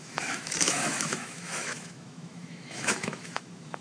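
Shirts being handled and rummaged through: rustling in bursts in the first half, then a few sharp clicks and ticks near the end.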